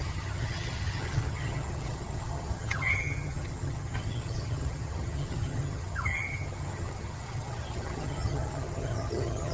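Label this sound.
bird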